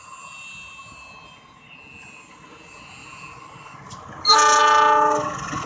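Diesel locomotive horn sounding one blast of about a second, a little over halfway through, with several pitches at once. Afterwards a low rumble swells as the locomotive passes close by.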